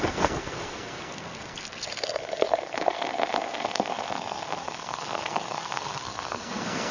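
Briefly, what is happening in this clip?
Beer pouring into a glass, with a fizzing hiss and a tone that rises slowly as the glass fills.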